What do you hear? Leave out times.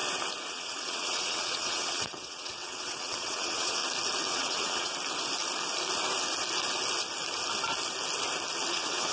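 Raw ground-beef patties sizzling in hot oil in a non-stick frying pan. The sizzle starts as the first patty goes in and runs steadily while more are laid in, with a few sharp clicks.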